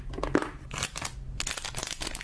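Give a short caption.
Hands packing dried hamster treats: plastic food-box lids clicking and snapping shut, small plastic bags crinkling, and dry treat pieces rattling and clinking against a glass jug as they are poured. The result is an irregular run of sharp clicks mixed with stretches of crinkling.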